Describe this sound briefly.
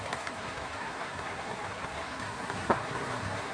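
Foil-wrapped tilapia sizzling and crackling over a gas burner flame, a steady hiss scattered with small crackles.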